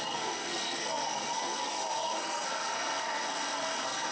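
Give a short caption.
Loud, steady roar of city street noise, heavy traffic with the dense rumble and hiss of passing vehicles.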